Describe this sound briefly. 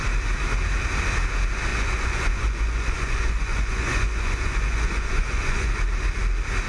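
Motorcycle cruising at a steady speed on the highway: wind rushing over the microphone, with the engine and tyre noise beneath. The sound stays unchanged with no gear changes.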